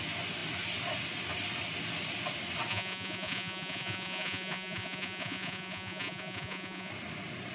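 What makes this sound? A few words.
frying food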